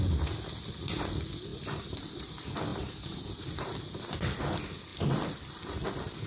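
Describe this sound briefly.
Irrigation water running along a furrow in a steady rush.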